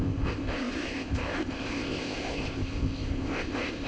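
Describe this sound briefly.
Two-stroke race snowmobile engine, close to the rider, revving up and down again and again as the throttle is worked around the track, its pitch rising and falling.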